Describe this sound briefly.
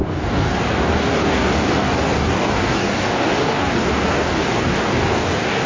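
Steady rush of ocean surf breaking along the shore.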